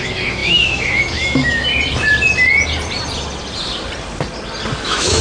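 Garden birds chirping and singing, many short, quick calls, while the tenor guitar's last note fades away in the first moment. Near the end comes a sharp click and then a louder rustling of the camera being handled.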